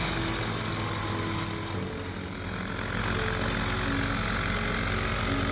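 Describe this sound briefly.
Tecnam P2002 light aircraft's four-cylinder Rotax engine and propeller running steadily at low power as the plane taxis.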